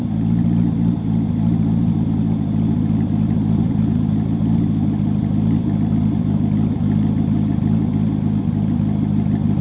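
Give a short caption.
C5 Corvette's 5.7-litre LS V8 running through a muffler-delete exhaust with an X-pipe.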